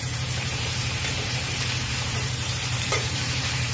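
Turmeric-marinated pomfret sizzling steadily as it fries in mustard oil in a wok, over a steady low hum. Two short clicks near the end, about a second apart.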